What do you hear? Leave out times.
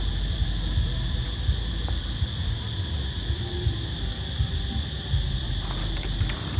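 Steady, high-pitched drone of a forest insect chorus, unbroken throughout, over a low rumble.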